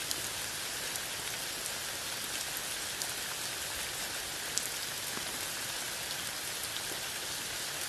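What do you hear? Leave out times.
Steady rain falling through tree leaves onto wet ground and a puddle, with occasional single drops ticking sharply.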